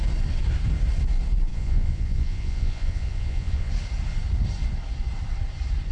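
Departing jet airliner's engines running at takeoff power, heard as a loud, low rumble with a faint steady high whine, easing slightly near the end.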